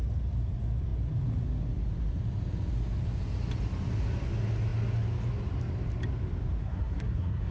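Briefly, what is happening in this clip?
Steady low rumble of a car driving slowly, with a few faint, irregular clicks over it.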